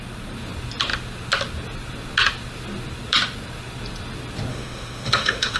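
Computer keyboard keystrokes: four single key presses spaced about half a second to a second apart, then a quick run of typing near the end.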